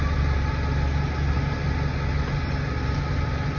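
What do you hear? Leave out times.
Single-decker diesel buses pulling away.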